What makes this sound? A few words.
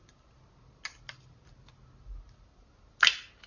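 plastic bag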